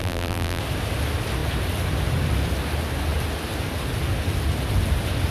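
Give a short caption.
Heavy rain falling steadily, a dense even hiss of drops.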